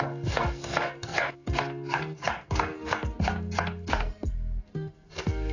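A chef's knife chopping onion and then tomato on a wooden cutting board: a fast run of sharp knocks, about five a second. It pauses briefly about four and a half seconds in, then a few more cuts come near the end.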